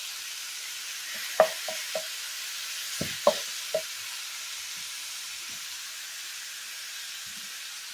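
Ground beef and pork sausage sizzling steadily in a skillet as they brown. A wooden spoon knocks against the pan a few times about a second in and again about three seconds in.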